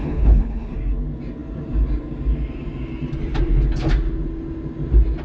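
5-ton electric forklift truck running, heard from inside its cab: a rattling low rumble, a steady motor hum through the middle, and two sharp clacks about half a second apart a little past halfway.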